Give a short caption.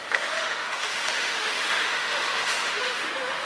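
Ice hockey arena during play: indistinct voices and shouts echoing in the rink.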